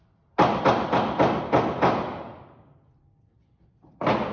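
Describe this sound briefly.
Nail gun driving nails into the wooden truss.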